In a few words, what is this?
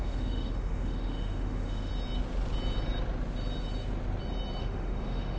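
crane beeper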